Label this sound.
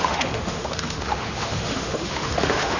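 kayak paddle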